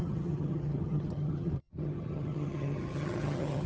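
Steady low outdoor rumble by a highway, broken by a moment of silence about two seconds in where the video cuts.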